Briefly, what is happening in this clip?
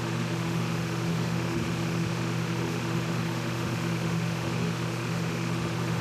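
Steady low machine hum, several constant tones over an even hiss, unchanging throughout.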